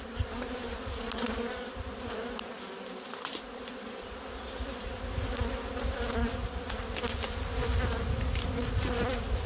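Honey bee colony buzzing around an opened, freshly smoked hive: a steady hum, with a few sharp clicks and knocks as the wooden hive boxes are worked.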